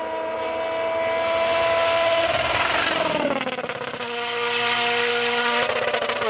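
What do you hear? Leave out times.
World Rally Car engines, 1.6-litre turbocharged four-cylinders, at full speed on a rally stage.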